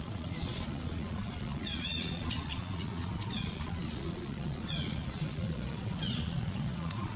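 Infant long-tailed macaque giving short high-pitched squeals, four falling calls about a second and a half apart, over a steady low background rumble.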